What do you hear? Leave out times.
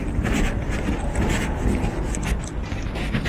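Footsteps of a person walking: a quick, irregular series of soft taps, with rustling of clothing.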